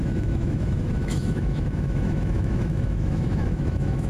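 Steady low rumble of jet engines and rushing air inside the cabin of a Ryanair Boeing 737-800 climbing after takeoff, with a faint steady whine and a brief click about one and a half seconds in.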